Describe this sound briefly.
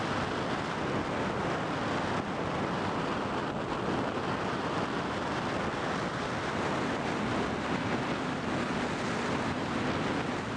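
Steady, loud rush of airflow over the onboard microphone of an FPV aircraft in flight.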